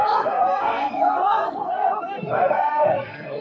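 A crowd of men shouting and calling out together, many voices overlapping in a loud hubbub that eases slightly near the end.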